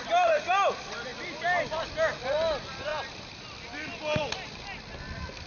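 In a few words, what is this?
shouting voices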